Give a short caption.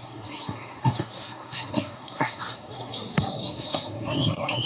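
Wire whisk clicking against a glass bowl.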